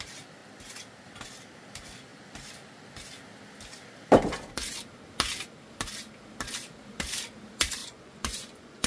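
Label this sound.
hand tool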